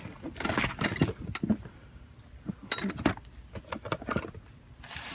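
Scattered light clicks, clinks and rustles of hands and tools being handled at the unit, in three short clusters, with a brief rush of noise near the end.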